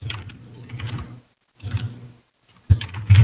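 Computer keyboard typing in short, faint spurts with silent gaps between them, the loudest spurt near the end.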